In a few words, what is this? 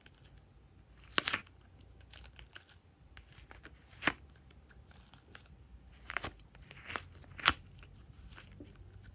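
clay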